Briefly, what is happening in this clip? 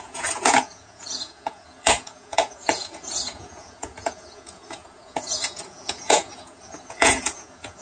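Clear plastic filter case being handled and opened: irregular sharp clicks and taps of hard plastic, with soft rustling and scraping between them.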